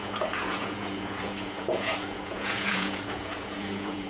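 Eggs cooking in a frying pan: a soft sizzle that swells briefly just before three seconds, over a steady hum. A light knock of a utensil on the pan about two seconds in.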